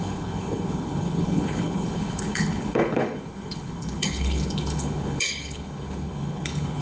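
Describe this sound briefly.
Metal fork clinking and scraping in a casserole dish of mac and cheese, a few sharp clicks over a low steady background, with close-up eating sounds.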